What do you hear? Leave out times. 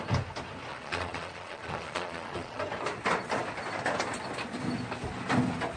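Chickens making low clucking, cooing calls, with scattered knocks and scrapes on the wooden nest boxes as they are handled.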